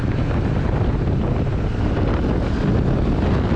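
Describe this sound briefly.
Steady wind noise on the microphone of a motorcycle riding at about 60 km/h, with the Benelli TRK 702's parallel-twin engine running underneath.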